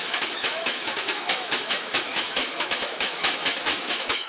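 Street band percussion playing a fast, driving samba beat on a marching snare drum, about five to six hits a second, while the horns rest.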